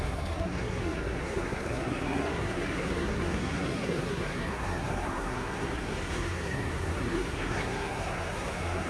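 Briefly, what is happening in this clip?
Large tractor diesel engines idling steadily, a Case IH Quadtrac tracked tractor close by.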